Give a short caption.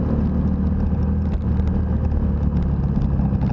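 Motorcycle engine heard from on board, running steadily at road speed on gravel.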